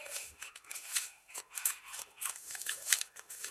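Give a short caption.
Crinkling and crackling of a food wrapper as a hand scoops and mixes rice on it, in many short irregular crackles.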